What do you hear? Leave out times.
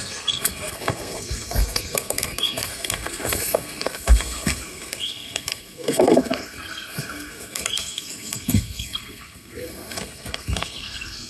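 Outdoor ambience in a fishing boat: scattered light knocks and clicks of gear against the boat.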